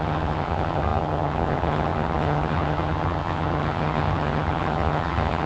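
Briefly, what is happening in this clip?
Car driving along at steady speed: an even rumble of tyres and engine, strongest in the low end.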